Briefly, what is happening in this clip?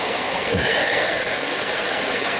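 Steady rush of a flowing stream.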